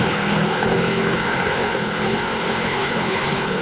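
Supercharged Plymouth Duster drag car's engine held at high revs during a burnout, rear tyres spinning in smoke. It is a loud, steady engine note with slight wavers in pitch, and it ends abruptly.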